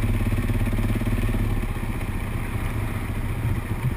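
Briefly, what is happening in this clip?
Motorcycle running at a steady, low riding speed, heard as a continuous low engine rumble with road noise, from a KTM 530 EXC single-cylinder four-stroke enduro bike.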